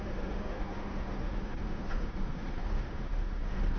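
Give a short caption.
Shelby GT350's V8 engine under hard acceleration on track, heard from inside the car.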